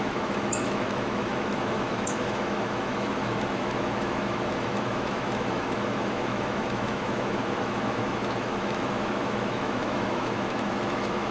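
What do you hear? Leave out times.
Steady mechanical room hum.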